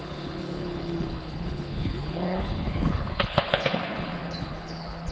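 Audi TT RS's five-cylinder engine through an Akrapovic exhaust, heard at a distance out of sight, its note steady, then gliding in pitch as it shifts. A short burst of exhaust crackles and pops comes about three and a half seconds in.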